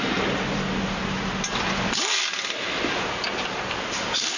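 Pneumatic impact wrench driving in bolts on a motorcycle frame, running in short bursts about two seconds apart, each with a hiss of exhaust air.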